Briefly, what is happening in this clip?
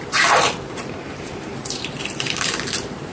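Adhesive tape and clear film dressing being peeled off skin by gloved hands, in a series of short pulls.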